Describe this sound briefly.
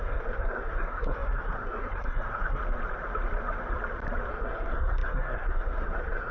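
Steady rushing of river current heard by a camera submerged on the gravel bed, with a low rumble and scattered faint ticks.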